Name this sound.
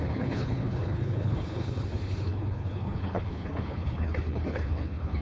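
freight train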